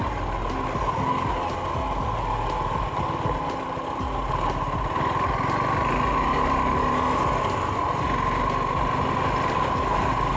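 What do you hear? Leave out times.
Suzuki V-Strom SX 250's single-cylinder engine running steadily as the motorcycle is ridden over a dirt track.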